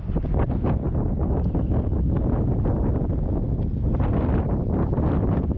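Wind buffeting the microphone in a steady, heavy rumble, with faint crackle running through it.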